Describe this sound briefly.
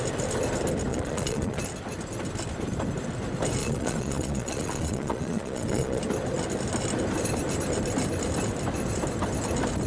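Narrow-gauge Talyllyn Railway carriage running along the line: a steady rumble of wheels on rails, with a few faint scattered clicks.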